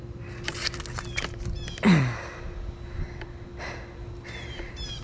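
A man gives one groaning sigh that falls steeply in pitch, about two seconds in, after crashing a dirt bike. A few clicks and scuffs come before it, with faint chirps in the background.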